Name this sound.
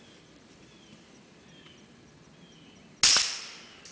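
suppressed pistol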